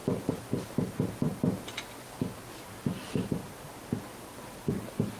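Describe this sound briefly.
Tip of a heated nakwha iron dabbed again and again onto hanji paper to stipple foliage, making soft taps. A few come early.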